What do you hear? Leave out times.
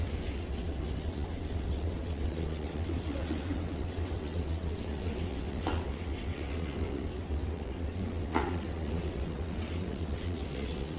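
Hands rubbing and kneading bare skin during a foot and calf massage, over a steady low hum, with a few faint ticks.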